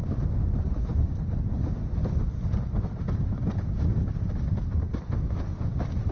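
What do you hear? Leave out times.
Strong wind buffeting a camera microphone, mixed with the steady rush of a windsurf board moving over the water. The noise is dense and deep, with constant small fluctuations.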